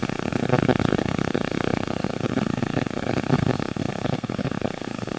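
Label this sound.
car engine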